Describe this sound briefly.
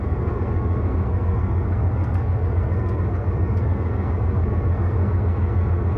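A heavy truck's engine running steadily at low speed, heard from inside the cab, with a strong low hum.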